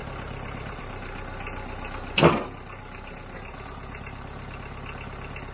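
Engine idling steadily, with one loud sharp knock about two and a half seconds in.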